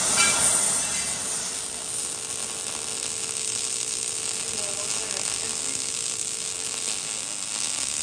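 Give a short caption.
Gas torch flame hissing as it preheats the thick steel recovery points of a bumper before welding.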